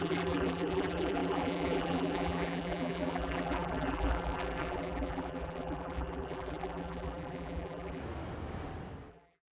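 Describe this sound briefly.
JR Freight DF200 diesel-electric locomotive passing through the station: a steady low engine hum and rail rumble with wheels clattering over the rail joints.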